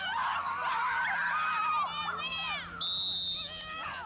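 Several spectators shouting and yelling together during a football play, then a referee's whistle blows one short steady blast about three seconds in, blowing the play dead.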